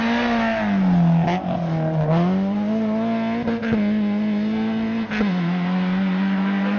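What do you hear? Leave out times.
Rally cars at full throttle on a tarmac special stage: an engine revving hard and falling back again and again through quick gear changes as the car brakes and accelerates past.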